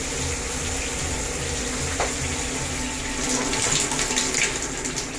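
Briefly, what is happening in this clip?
Water from a Hydra electric shower head spraying steadily onto the tiled wall and floor.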